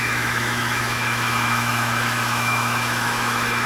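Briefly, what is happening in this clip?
Gas backpack leaf blower running steadily at high throttle, blowing leaves.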